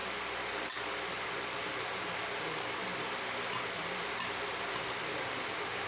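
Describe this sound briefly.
Steady hiss, broken by two short clicks from a bearing puller being handled against a ceiling fan's cover plate while its bearing is being removed.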